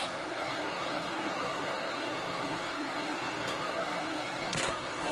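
Steady fan hum of a running Epilog Fusion M2 laser engraver, with a small click early and a louder sharp click about four and a half seconds in as the lid is lifted.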